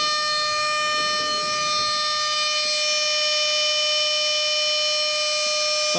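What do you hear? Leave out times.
Small high-speed spindle motor on a home-built delta CNC, running with a steady high-pitched whine as a 1 mm burr cutter mills the outline of a copper-clad circuit board.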